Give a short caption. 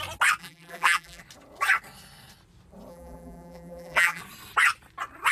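Small terrier-type dog barking sharply in uneven bursts inside a closed car, with low growling between the barks.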